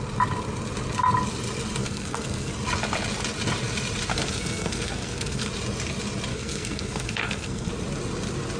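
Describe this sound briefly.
Chicken-breast kimchi fried rice sizzling in a frying pan as it is stirred.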